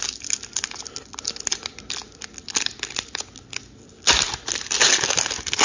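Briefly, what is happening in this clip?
Trading card pack wrapper crinkling and crackling as it is peeled and torn open.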